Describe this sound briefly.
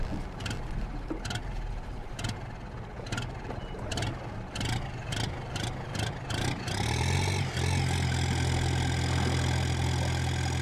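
A fishing boat's inboard diesel engine being started. Sharp clicks and knocks come faster and faster as it is readied and cranked.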